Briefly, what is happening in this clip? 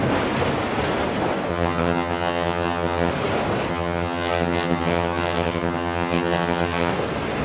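Multilevel autorack freight cars rolling past close by: a steady rumble of steel wheels on the rails, with irregular clicks as the wheels cross rail joints.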